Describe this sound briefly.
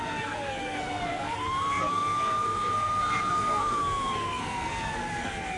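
Police siren wailing: a tone that climbs quickly, holds high.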